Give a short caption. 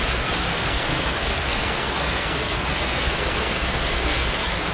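Heavy rain falling: a steady, even hiss with a low rumble underneath.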